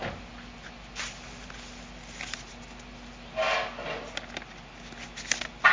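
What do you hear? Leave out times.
Paper rustling and crinkling in scattered short crackles as a manila envelope is opened and a folded letter is drawn out and unfolded.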